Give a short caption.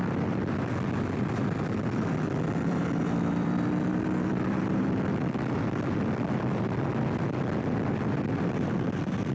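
Kawasaki Ninja 650's parallel-twin engine running while the bike is ridden. Its note shifts up and down several times with throttle and gear changes, under a loud, steady rush of wind and road noise.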